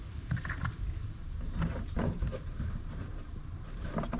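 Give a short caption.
A plastic motor-oil jug and other small items being handled on a workbench. It gives a string of separate knocks and clunks.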